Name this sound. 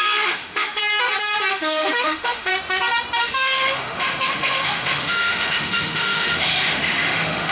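bus horn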